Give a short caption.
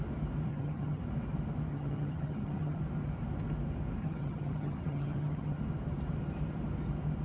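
Steady cabin noise of a jet airliner in flight: an even rush of engine and airflow with a low rumble underneath and a faint constant hum.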